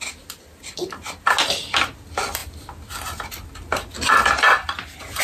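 Wooden toy train track pieces being fitted together and set down on a hard floor: scattered light knocks and clacks.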